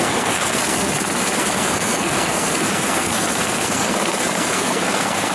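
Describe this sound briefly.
MH-60R Seahawk helicopter lifting off and hovering close by, its two turboshaft engines and main rotor making a loud, steady noise.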